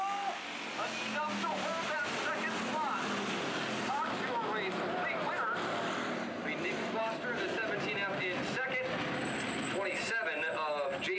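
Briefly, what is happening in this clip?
Dirt-track hobby stock race cars running on the final lap, their engines a steady drone, under the talk and calls of spectators close by.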